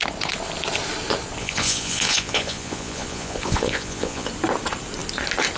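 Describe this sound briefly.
Eating sounds of konjac jelly from small plastic packets: wrappers crinkling and clicking as they are torn open and squeezed, with chewing and sucking mouth sounds, in short scattered bursts.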